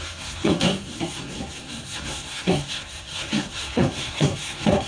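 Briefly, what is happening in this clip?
Hand sanding of red-painted steel trailer frame pieces.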